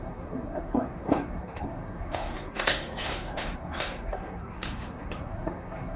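A dog eating from a plastic food bowl: irregular chewing clicks and mouth smacks, busiest and loudest around the middle.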